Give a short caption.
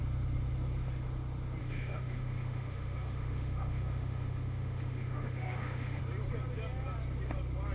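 A sportfishing boat's engines running steadily with a low hum.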